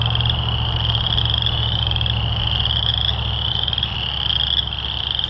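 Night chorus of calling frogs: high pulsed trills, each rising slightly in pitch, overlapping and repeating about once a second, over a low steady hum.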